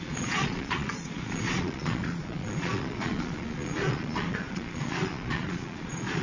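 Paper cup forming machine running: a continuous mechanical clatter of rapid, uneven clicks and knocks, several a second, over a steady running hum.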